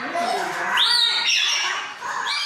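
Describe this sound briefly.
Parrots screeching in an aviary.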